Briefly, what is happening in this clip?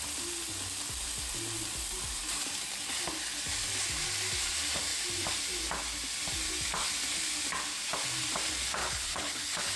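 Raw ground beef sizzling in a hot nonstick frying pan, the sizzle slowly growing louder as the meat heats.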